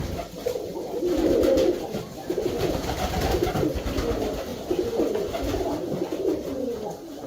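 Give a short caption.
A group of Alföldi-Körösi tumbler pigeons cooing, their calls overlapping almost without a break. A low rumble comes and goes underneath.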